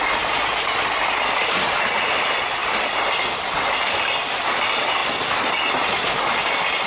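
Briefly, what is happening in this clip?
Container freight train hauled by an EF210 electric locomotive passing close by: a steady rumble of wheels on rail with irregular clicks and clatter over the rail joints.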